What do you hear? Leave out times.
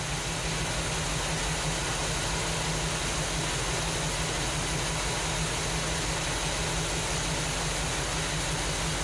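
1969 Chevrolet C10's 350 small-block V8 starting warm and settling into a steady idle.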